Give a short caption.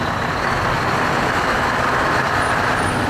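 Scania R620 hook-lift truck's V8 diesel running while a container is pulled aboard and the truck drives off.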